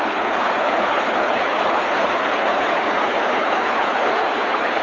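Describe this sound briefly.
River water rushing over rocks, a loud, steady noise without any rhythm or change.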